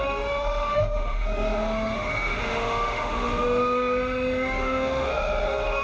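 Race car's 1600 cc-class engine heard from inside the cabin, pulling hard under acceleration. The pitch climbs, drops sharply about a second in as it shifts up, then rises steadily again in the next gear.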